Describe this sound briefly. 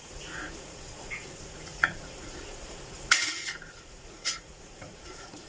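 A steel screwdriver clinking and scraping against a thin embossed brass plate as it is pried off its wooden backing: about seven sharp metallic clinks at irregular intervals.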